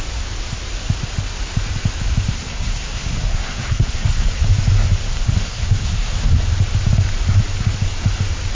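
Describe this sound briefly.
Uneven, muffled low thumps and rumble from a GoPro camera in its sealed housing being jostled as its wearer moves through snow, with a few faint clicks.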